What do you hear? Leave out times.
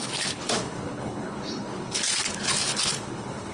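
Baking paper lining a tray crinkling and rustling in short bursts as halved English muffins are picked up and set back on it.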